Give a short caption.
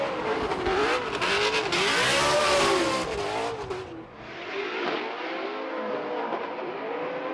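Two drift cars in a tandem run, their race engines revving up and down hard at high rpm over tire squeal.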